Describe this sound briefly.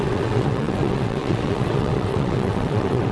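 Steady road noise inside a moving car: a low hum of engine and tyres on wet pavement.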